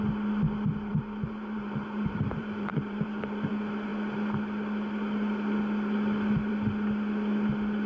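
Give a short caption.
Underwater sound of a shallow river: a steady low hum over a muffled hiss of flowing water.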